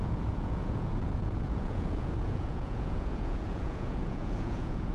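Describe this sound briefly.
Steady wind rush over the microphone of a motorcycle riding at road speed, with the engine's running note faintly underneath.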